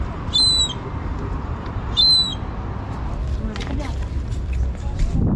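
A bird gives a short, high, arched call twice, about a second and a half apart, over a steady low background rumble. Faint voices come in near the end.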